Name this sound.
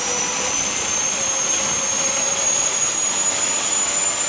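ducted fan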